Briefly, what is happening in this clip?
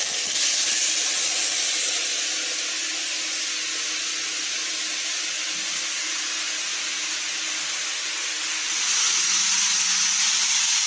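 N-gauge model trains (Keikyu 1000-series models) running on the layout track, making a steady hissing whir of wheels on rail and motor.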